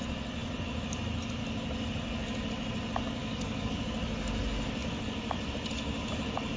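Shop air compressor running steadily as it builds up pressure for an injector leak test. Three short clicks stand out over it.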